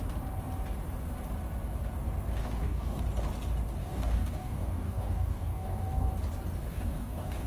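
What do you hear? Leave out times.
Volvo bus heard from inside the cabin, its diesel engine and gearbox running with a steady low rumble and a whine. The whine holds level.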